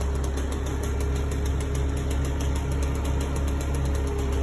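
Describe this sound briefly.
Bucket truck's engine running steadily with a low drone, keeping the aerial lift powered.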